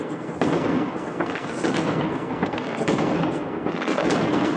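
Fireworks going off in a continuous barrage: many overlapping bangs and crackling reports, with no pause between them.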